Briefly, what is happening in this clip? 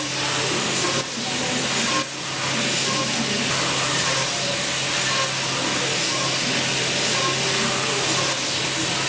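Four-flute 10 mm end mill on a CNC milling machine cutting 50 HRC hardened medium-carbon steel at 7,200 rpm and 8,000 mm/min feed: a loud, steady cutting noise over a low spindle hum.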